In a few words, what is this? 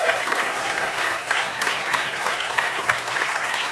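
applause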